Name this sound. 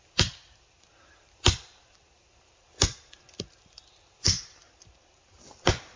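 machete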